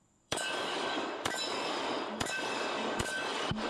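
.45 ACP M1911-style pistol firing single shots at a slow, steady pace, about one a second, starting about half a second in. Struck steel targets keep ringing between the shots.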